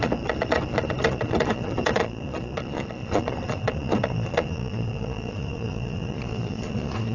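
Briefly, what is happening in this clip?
Scattered light metallic clicks and taps from a screwdriver-handled socket driver turning the headlight's mounting bolts, over a steady high-pitched insect trill.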